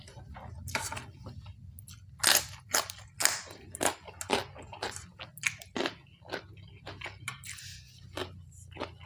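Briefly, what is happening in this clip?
Close-up eating sounds: crunching and chewing raw vegetables and slurping rice noodles, with sharp clicks throughout.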